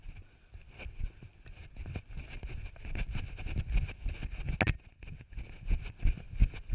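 Knocking, rubbing and wind noise on a handheld action camera's microphone as it is moved about, with low thumps that come about two or three times a second toward the end like running steps.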